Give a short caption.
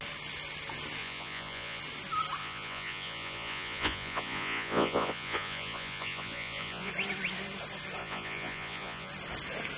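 Steady high-pitched insect chorus shrilling without a break, with a few faint crackles now and then.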